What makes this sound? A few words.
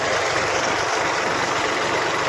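engine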